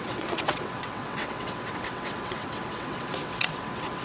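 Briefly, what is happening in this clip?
Handwriting on a lined notebook page: the writing tip scratches across the paper in short, irregular strokes.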